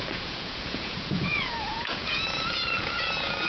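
Domestic cats meowing: a short meow that falls and rises in pitch about a second in, then a longer drawn-out call near the end.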